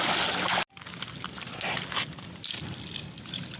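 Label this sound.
wading water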